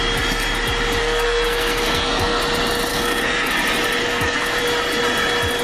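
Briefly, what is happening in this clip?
Corded 12-volt handheld car vacuum cleaner running steadily, its motor whine holding one pitch over the rush of suction, as the brush nozzle works over a fabric car seat.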